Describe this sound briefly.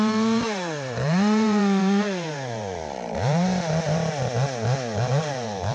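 Small two-stroke top-handle chainsaw revving up and dropping back again and again as it cuts into the wood.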